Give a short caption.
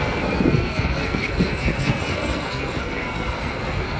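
Electric locomotive hauling a long freight train of covered wagons past: a steady rumble and clatter of wheels on the rails, with a faint high wheel squeal.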